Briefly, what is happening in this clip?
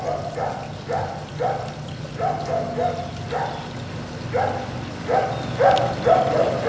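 Month-old Šarplaninac puppies yipping in quick runs of short calls.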